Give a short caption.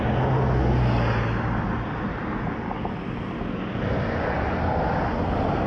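Cars driving past on the road, engine and tyre noise swelling as each goes by.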